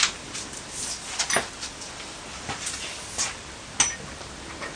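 A short rustle at the start, then a few faint, scattered clicks and light knocks: a person moving about and handling a clamped wooden lamination on its threaded-rod jig.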